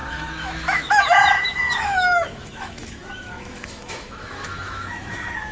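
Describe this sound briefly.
Backyard chickens clucking and calling on and off.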